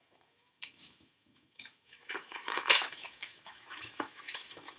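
Pages of a picture book being turned: faint paper rustling and crinkling with a few small clicks, starting about a second in and loudest about three seconds in.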